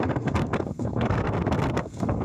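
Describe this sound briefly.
Wind buffeting the microphone and footsteps on loose stones and gravel.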